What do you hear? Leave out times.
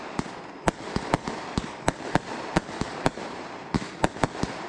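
Consumer fireworks going off: a dense, irregular run of sharp bangs and crackling reports that goes on without a break.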